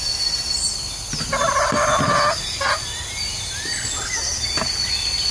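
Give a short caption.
Chickens clucking in a rural yard.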